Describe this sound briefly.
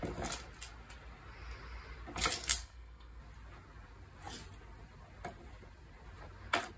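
Hard plastic cups of a spinning dog treat puzzle clicking and knocking on their bar as a dog nudges them round with its nose, with the dog's snorts and sniffs at the cups.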